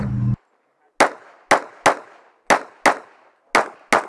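Semi-automatic pistol fired at close range: seven sharp shots, mostly in pairs about a third of a second apart, each with a short ringing tail. A steady hum cuts off about half a second in, just before the shots.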